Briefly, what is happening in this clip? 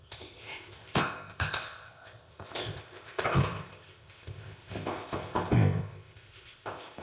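Stainless steel tableware clattering: a serving spoon scraping and clinking against a steel rice pot and plates in a series of sharp clinks.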